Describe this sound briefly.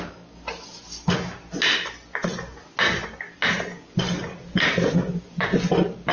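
Rolling pin rolling out a small ball of dough on a floured stainless-steel counter.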